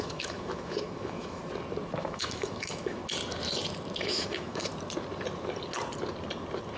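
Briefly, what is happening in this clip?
Close-miked chewing of cooked large intestine (大肠头), with irregular sharp mouth clicks throughout.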